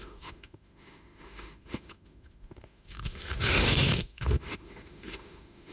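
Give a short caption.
Mouth sounds of someone eating prickly pear (cactus fruit).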